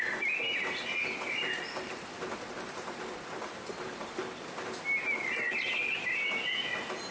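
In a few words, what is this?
songbird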